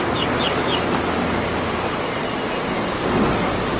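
Outdoor ambience: a steady rushing hiss of open-air background noise, with a quick run of about five high chirps in the first second.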